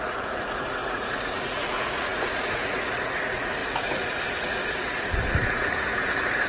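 Hot butter and avocado oil sizzling steadily in a skillet as browned ground-beef patties are lifted out, with a soft low thump about five seconds in.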